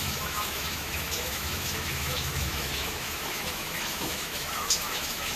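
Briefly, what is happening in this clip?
Steady rain falling, an even hiss scattered with small drop ticks.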